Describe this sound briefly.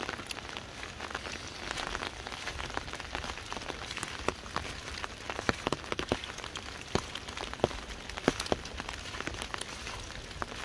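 Rain falling on an umbrella: a steady patter with many sharp ticks of single drops striking the canopy.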